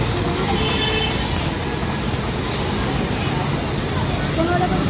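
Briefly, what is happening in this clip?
Busy street-market background: a steady rumble of road traffic and engines.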